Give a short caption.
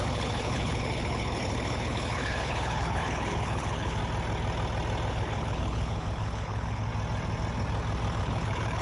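Cat 980K wheel loader's C13 diesel engine idling steadily.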